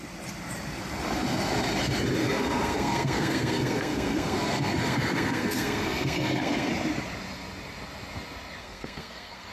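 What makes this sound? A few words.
train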